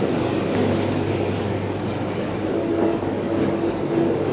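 Steady, even noise echoing in a railway station's tiled pedestrian underpass, with no single clear source standing out.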